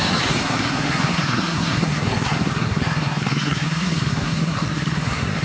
Sec., Jiangning Rd., Banqiao Dist., New Taipei City - Walking through the traditional market
Walking through the traditional market
Rode NT4+Zoom H4n